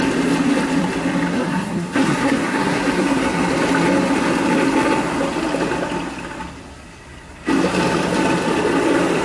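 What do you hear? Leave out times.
Toilets flushing, water rushing and swirling down the bowl. Several flushes follow one another.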